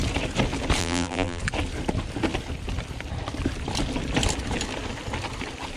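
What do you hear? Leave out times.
Mountain bike ridden over forest singletrack: tyres rolling on dirt and roots with constant rattles and knocks from the bike over bumps.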